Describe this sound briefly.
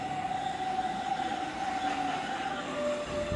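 Hamburg S-Bahn electric train pulling into a station and braking to a stop.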